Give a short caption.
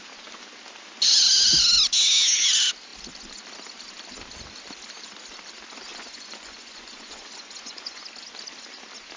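Steady rain falling, an even hiss.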